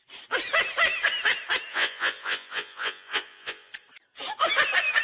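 A person laughing hard in quick repeated bursts, with a short break about four seconds in.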